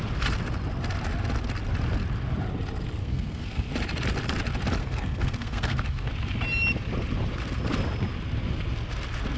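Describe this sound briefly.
Wind buffeting the microphone while riding an e-mountain bike: a loud, steady low rumble with scattered clicks and knocks.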